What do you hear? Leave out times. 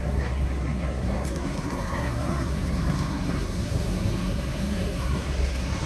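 Floor scrubbers running, among them a Nilfisk Liberty robotic scrubber.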